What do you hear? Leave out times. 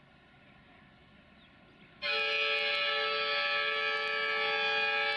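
Horn of an LDE2100 diesel-electric locomotive.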